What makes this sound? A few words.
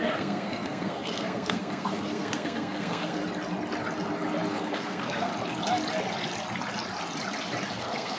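water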